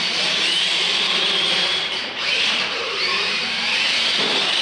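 Radio-controlled monster trucks' electric motors whining as they race, the whine rising in pitch several times as they speed up.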